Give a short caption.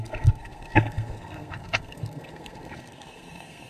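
Scuba regulator breathing underwater.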